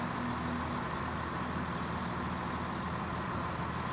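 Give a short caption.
Class 220 Voyager diesel multiple unit pulling away.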